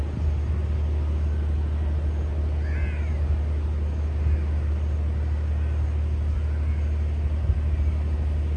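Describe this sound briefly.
Steady low rumble of a distant propeller airliner's engines running.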